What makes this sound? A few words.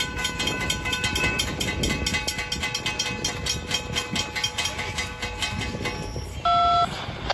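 crossing bell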